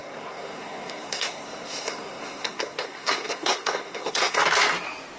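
Stampin' Up! paper trimmer cutting cardstock, with the paper being handled: a series of short, scratchy strokes and clicks, the loudest a little over halfway through.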